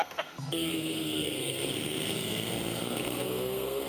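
A woman laughing in short rhythmic bursts, cut off about half a second in by a dirt bike's engine running steadily, its pitch rising and falling a little as the rider works the throttle.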